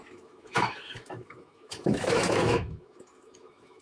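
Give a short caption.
Plastic spatula stirring and pressing soft, juicy strawberry chunks in a nonstick skillet as they cook down in sugary juice: wet squelching and scraping.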